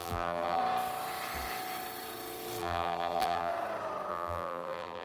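Disc sander motor running while a rubber crepe cleaning block scrubs against the spinning 100-grit sanding disc, a loud rough rubbing that works gummed-up pitch out of the paper. About three and a half seconds in there is a click, and the motor's hum then falls slowly in pitch as the sander spins down.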